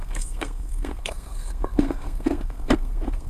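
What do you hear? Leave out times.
Close-up bites and chewing of a hard block of cocoa-coloured eating chalk: dense, irregular crisp cracks and crunches as it breaks and is ground between the teeth, over a steady low hum.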